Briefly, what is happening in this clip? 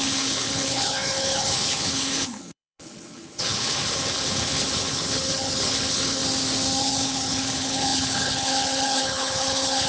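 Tornador air-powered cleaning gun blasting air and spray at a carpet floor mat: a loud, steady hiss with a steady hum underneath.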